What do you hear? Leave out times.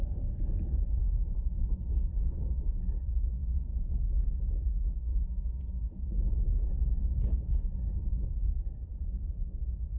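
A car driving along a rough, patched country road: a steady low rumble of road and engine noise, with a few brief knocks scattered through it.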